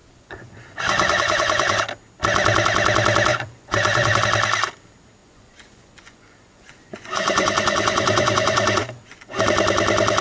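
Airsoft M60 electric support gun firing five full-auto bursts, each about a second long, with a longer pause in the middle. Each burst is a fast, even rattle of shots over the whir of the gearbox.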